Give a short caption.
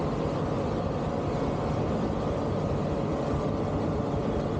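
Claas Lexion 8800 combine harvester running steadily while harvesting corn: a loud, unbroken drone of engine and threshing machinery.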